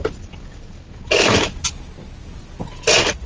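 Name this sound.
sewing machine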